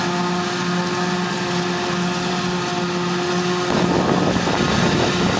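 Tractor and forage harvester running steadily under load while chopping maize, a continuous engine drone with a steady whine. About four seconds in the sound switches abruptly to a rougher, louder rumble, and just before the end it drops away to wind noise on the microphone.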